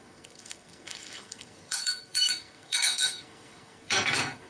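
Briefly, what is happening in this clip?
Metal spoon and spatula knocking and clinking against a cast-iron skillet.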